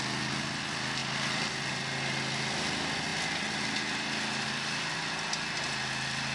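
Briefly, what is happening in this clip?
Grillo Climber 9.16 ride-on mower running steadily, engine and cutting deck under load as it mows short grass.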